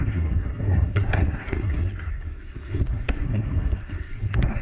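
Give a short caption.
Kayak being paddled with a double-bladed paddle.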